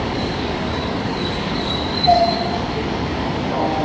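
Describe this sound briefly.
Steady rushing background noise, with a few short high squeaks scattered through it and some brief faint sounds.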